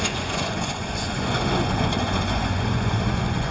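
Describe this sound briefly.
Scania R440 diesel truck running as it pulls a low-loader carrying a crawler bulldozer past, a steady deep rumble with passing traffic.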